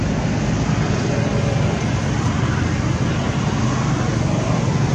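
Steady outdoor background noise: a low rumble with a hiss above it. There are no clear calls or knocks.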